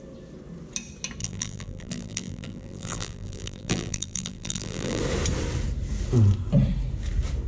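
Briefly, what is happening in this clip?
Metal hand tools and parts clinking and clicking, many scattered sharp clicks, during work on a vehicle's differential.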